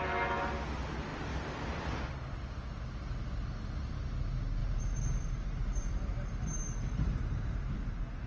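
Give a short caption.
Low, steady city traffic rumble of passing road vehicles.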